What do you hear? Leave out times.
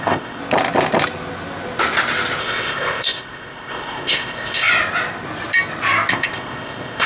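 Light metallic clicks and clinks of small engine parts being handled and turned on a motorcycle crankcase.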